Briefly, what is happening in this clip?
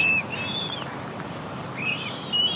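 Moorhen (common gallinule) chicks peeping.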